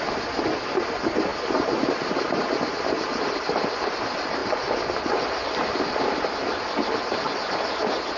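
Horses wading through a shallow river, their hooves splashing irregularly in the water over a steady watery hiss.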